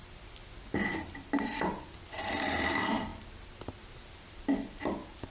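A hand tool scraping across the end of a pine board held in a bench vise: a few separate rasping strokes, the longest and loudest about two seconds in.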